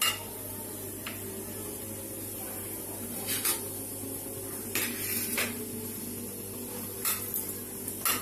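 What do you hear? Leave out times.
Steel spoon knocking and scraping against the inside of an aluminium pressure cooker while stirring in hot oil.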